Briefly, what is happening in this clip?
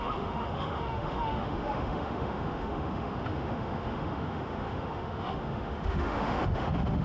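Birds calling in a rapid flurry of short honking cries over a steady wash of surf and wind.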